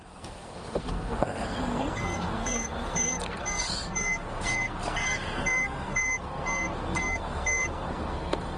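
Mercedes-Benz CLS400's twin-turbo V6 starting about a second in and settling into a steady idle. Over it the car's warning chime beeps about twice a second for several seconds.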